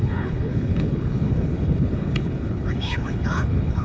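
Wind buffeting the microphone with a steady low rumble, while young footballers' shouts carry across the pitch just after the start and again near the end. Two short, sharp knocks come about one and two and a half seconds in.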